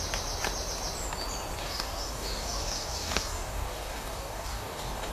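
Woodland songbird singing: two short, high, rapid trills a few seconds apart, with scattered single high whistled notes, over a steady low rumble and a few faint clicks.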